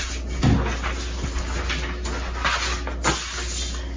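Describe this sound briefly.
A large sheet of paper being handled and slid across a tabletop.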